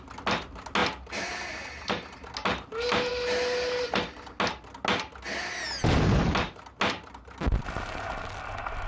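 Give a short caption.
A string of sharp knocks and clatters.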